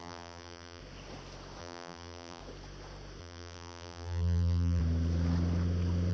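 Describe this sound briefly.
Motorboat engine idling close by.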